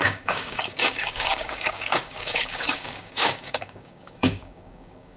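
A clear plastic bag crinkling and rustling as SATA cables are pulled out of it, with a few sharp clicks and taps. The rustling stops about three and a half seconds in.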